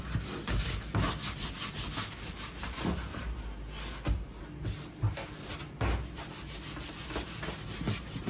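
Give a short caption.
Wooden rolling pin rolling samsa dough out into thin rounds on a floured wooden table: repeated rubbing strokes, with a few sharp knocks.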